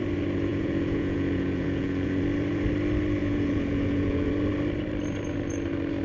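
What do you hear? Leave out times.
Motorcycle engine under way, heard from the rider's seat with wind rush on the microphone.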